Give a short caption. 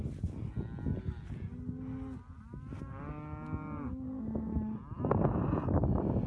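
Hereford cattle mooing.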